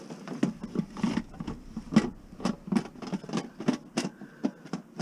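A metal pressure cooker being shoved and wedged into a vehicle load of scrap metal: a run of knocks and clatter, about two or three a second.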